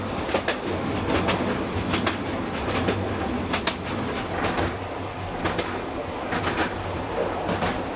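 Narrow-gauge passenger carriage running along the track, heard from inside by an open window: a steady rumble and rattle, with repeated clacks of the wheels passing over rail joints.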